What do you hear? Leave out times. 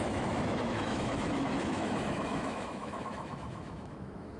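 Container freight train rolling past close by: steady wheel-on-rail roar with clickety-clack as the cars cross the rail joints.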